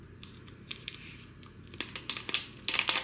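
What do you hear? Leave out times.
Irregular crinkling and rustling of plastic, from a sauce packet being squeezed and disposable plastic gloves being handled.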